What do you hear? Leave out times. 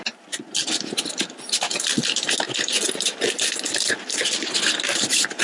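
Packaging being handled.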